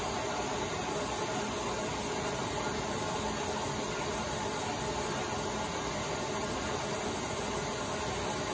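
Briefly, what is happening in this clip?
Steady rushing hiss and drone of a flatbed stencil cutter's 1/2 HP vacuum hold-down pump running at a constant level.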